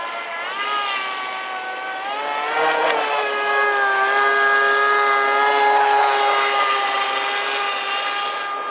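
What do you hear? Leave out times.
Aquacraft Cajun Commander RC airboat's motor and air propeller running with a steady whine, its pitch rising and falling again and again as the throttle is worked.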